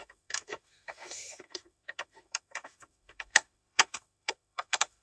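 Sharp metallic clicks at an uneven pace, a few a second, from a hand tool and a screw being worked into the go-kart conversion frame.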